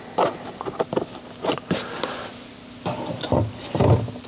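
A handful of short, light knocks and clicks at irregular intervals, the three loudest in the second half: small objects being handled and set down.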